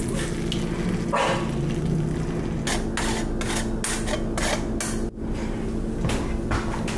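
Cooking in a frying pan: tomato sauce from a jar lands on browned beef with one loud splat about one and a half seconds in, then a wedge of hard cheese is grated over the pasta in quick scraping strokes, about three a second. Near the end a wooden spoon scrapes and scoops pasta from the pan into a bowl. A steady low hum sits underneath.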